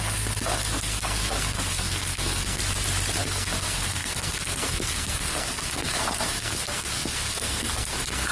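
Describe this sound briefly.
Steady rain falling, a constant hiss dotted with many separate drop ticks.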